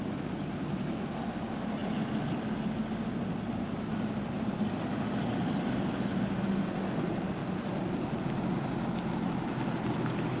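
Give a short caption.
Diesel engine of a 2008 Ford F550 flatbed truck, a 6.4-litre V8 Power Stroke, running steadily, its note swelling and easing slightly now and then. The turbo is listed as non-operational.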